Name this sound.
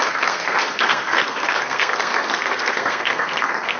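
applause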